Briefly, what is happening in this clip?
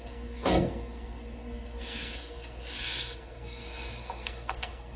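Smith Corona PWP 3 word processor's typewriter mechanism at work.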